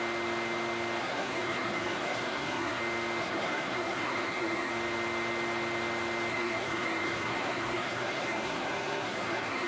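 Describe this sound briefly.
Echo backpack leaf blower's two-stroke engine running at a steady speed, with a constant whine over the rush of air from the fan.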